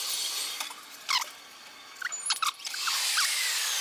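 Ten-times fast-forwarded ambient sound of an elevator ride and a subway station: a steady hiss with short, high, garbled squeaks and chirps, some falling in pitch, and nothing deep. Loudness dips for a moment partway through.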